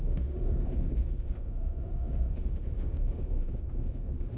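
Car driving along, heard from inside the cabin: a steady low engine and road rumble with tyre hiss.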